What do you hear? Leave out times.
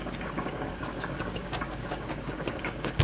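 Kitchen prep: a can of Spam being opened and the block sliced with a knife on a wooden cutting board, heard as scattered knocks and clicks.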